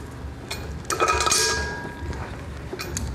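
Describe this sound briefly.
Hand wrench working the bolts of a steel brake drum on the back of a 4L80E transmission. Scattered metal clicks and clinks come in irregular groups, some with a short ring.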